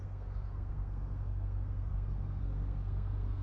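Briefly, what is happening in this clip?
Narrowboat engine running steadily while the boat cruises, a low even drone.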